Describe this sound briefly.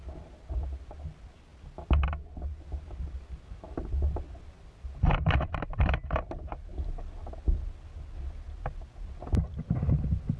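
Water slapping and knocking against a plastic fishing kayak's hull, heard on the boat's own camera mount as an uneven run of low thumps and rumble with scattered sharp knocks.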